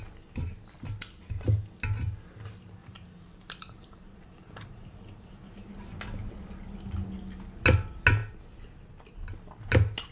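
Fork clinking and scraping on a plate, with close-miked chewing and mouth sounds of eating scrambled eggs, scrapple and home fries. Irregular sharp clicks throughout, the loudest a few near the end.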